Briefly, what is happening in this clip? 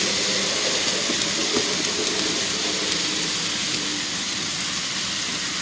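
N scale model passenger cars rolling along the track, a steady fine hiss from the small metal wheels on the rails with a few faint clicks, fading slightly as the train moves away.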